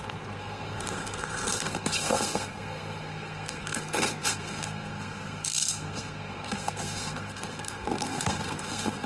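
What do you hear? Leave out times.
Packing tape being picked at and torn off a cardboard box.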